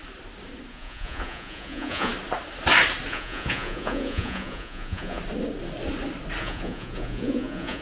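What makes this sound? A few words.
pigeon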